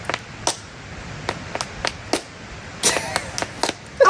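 Hands slapping fists into palms for rock-paper-scissors: two quick runs of about four sharp taps each, then voices near the end.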